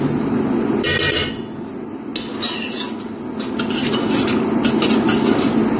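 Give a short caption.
Metal spoon clinking against a stainless steel pot of milk and ghee.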